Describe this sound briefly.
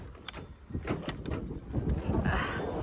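Wind buffeting the microphone throughout.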